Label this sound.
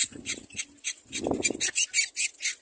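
animal call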